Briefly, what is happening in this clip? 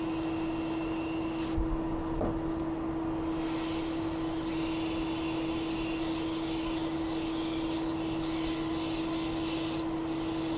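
Steady low electrical hum from workbench equipment.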